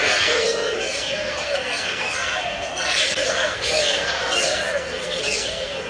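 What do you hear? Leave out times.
A dense chorus of many small birds chirping, their quick chirps overlapping without a break, with a low wavering call underneath.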